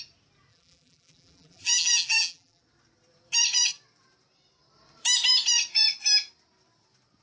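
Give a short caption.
Betet kelapa parrot (Tanygnathus) lure-call recording.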